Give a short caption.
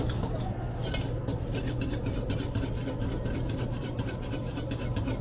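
Metal ladle scraping and clanking rapidly against a carbon-steel wok as food is stir-fried, over a steady low hum.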